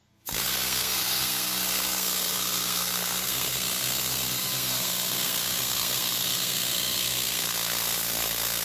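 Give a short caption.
Power tool running steadily on a long extension and socket fitted to a seized common-rail diesel injector, to work it loose.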